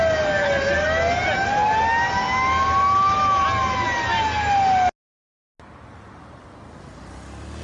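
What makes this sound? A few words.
siren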